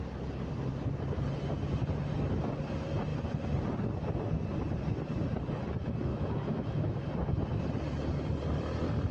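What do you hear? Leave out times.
Motorbike ride through traffic: wind and road noise rushing over the phone's microphone, with the bike's engine humming underneath.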